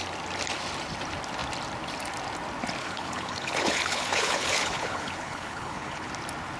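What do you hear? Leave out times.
A small hooked common carp splashing and swirling at the lake surface as it is played in on the line.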